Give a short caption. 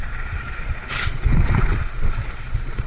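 Mountain bike rolling over a bumpy dirt singletrack, heard from a chest-mounted camera.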